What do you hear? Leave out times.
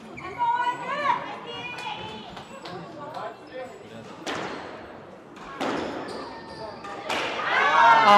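A squash rally.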